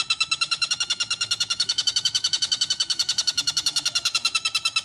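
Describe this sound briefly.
Oriental dollarbird giving its long, unbroken cackling call, a rapid rattling trill whose pitch wavers slowly.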